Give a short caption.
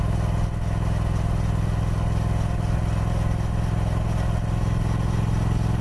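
Triumph Speed Twin 1200's 1200 cc parallel-twin engine, with its 270° crank, running through the stock exhaust at a steady engine speed, holding one pitch and one loudness throughout.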